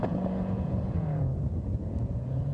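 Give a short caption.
A 350 hp Mitsubishi Starion rally car's engine revving hard, its pitch climbing and dropping again and again through gear changes and passes, over the rush of tyres sliding and spraying sand.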